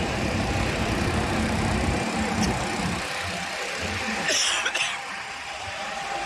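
A fire engine's motor running steadily, with a short harsh burst about four and a half seconds in.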